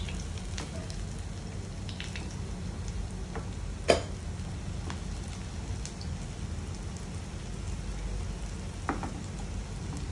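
Aloo tikki (potato patties) shallow-frying in oil in a pan: a steady soft sizzle with scattered crackles and sharp clicks, the loudest about three and a half seconds in and another near the end.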